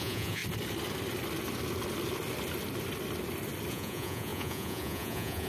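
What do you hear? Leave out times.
Water from a garden hose running steadily into the soil of a potted tree in a plastic drum.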